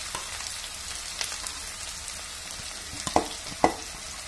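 Chopped onions sizzling as they are tipped into hot ghee in a cooking pot, with a few sharp knocks in the second half as the last pieces are knocked out of the plastic bowl.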